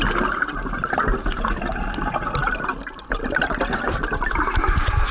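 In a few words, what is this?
scuba bubbles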